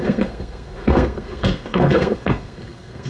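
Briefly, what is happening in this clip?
Handling noise from a stuck-on sticker being pulled off a cardboard box.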